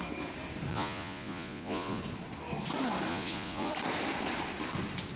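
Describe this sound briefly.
Tennis balls struck by rackets and bouncing on an indoor hard court during a rally, a handful of sharp hits ringing in the large hall.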